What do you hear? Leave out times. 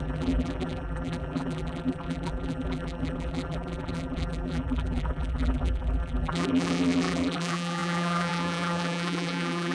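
Chevrolet Vega drag car's engine heard loud from inside the cockpit, its revs rising, holding and falling several times as the throttle is worked.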